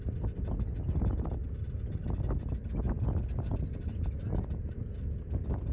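Dense, uneven rumble of a large wildebeest herd galloping past at close range, many hooves pounding the ground at once.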